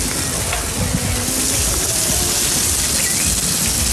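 Water spraying with a steady hiss that comes up about one and a half seconds in.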